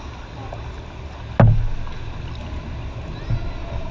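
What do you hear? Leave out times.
Kayak on the water with a steady low rumble from the kayak-mounted camera.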